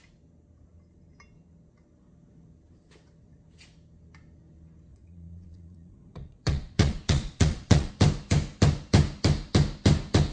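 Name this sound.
hammer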